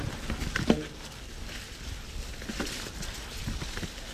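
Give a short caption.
Polygon D6 mountain bike ridden over a dirt trail: wind buffeting the microphone over the tyres rolling on the ground, with frequent clicks and rattles from the bike over bumps.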